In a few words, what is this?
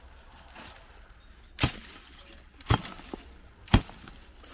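pickaxe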